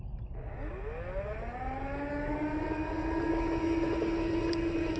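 Radio-controlled toy tractor running: a motor whine that rises in pitch over the first couple of seconds as it gets going, then holds steady, over a low rough rumble.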